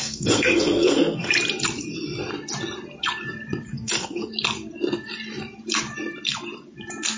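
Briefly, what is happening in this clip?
A block of ice being bitten and crunched with the teeth: sharp cracks and crunches at irregular intervals. A steady low hum runs underneath.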